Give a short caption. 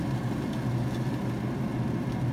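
Steady low mechanical hum.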